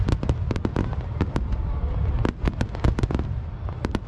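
Fireworks display: a rapid barrage of aerial shell bursts, several sharp bangs a second over a continuous low rumble.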